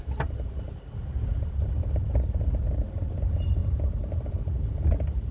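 Car in motion: a steady low rumble of engine and road noise.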